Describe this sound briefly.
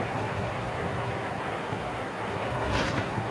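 Calm sea water lapping around a wading angler.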